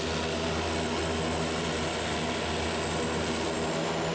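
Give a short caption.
De Havilland Canada DHC-6 Twin Otter floatplane's two turboprop engines running as it taxis on the water: a steady drone with a high turbine whine.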